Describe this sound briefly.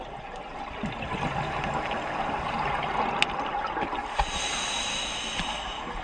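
Scuba regulator breathing underwater.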